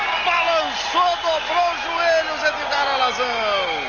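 A man speaking excitedly: live boxing commentary in Portuguese.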